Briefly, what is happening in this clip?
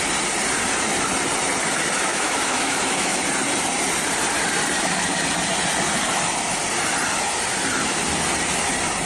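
Freight train passing close by.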